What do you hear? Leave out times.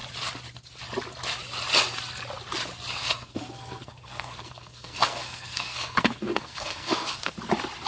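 Muddy water sloshing and splashing in irregular bursts as plastic buckets are scooped through a shallow ditch and emptied onto the bank.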